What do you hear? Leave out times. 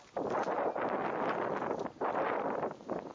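Wind buffeting the microphone in two loud gusts.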